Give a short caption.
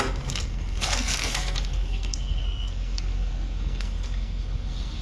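Clear plastic accessory bags crinkling and polystyrene foam packing rubbing and creaking as bagged TV parts are lifted out by hand. It comes in bursts of rustling.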